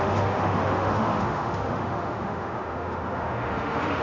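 Low, steady rumble of vehicle engines and road traffic, easing off slightly toward the middle.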